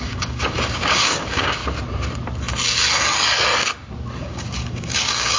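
The small blade of a Victorinox Swiss Army knife slicing through a sheet of newspaper: a dry, papery cutting scrape, as a paper test of a freshly sharpened edge. The cutting comes in two stretches, the first stopping about four seconds in, the second starting again a second later.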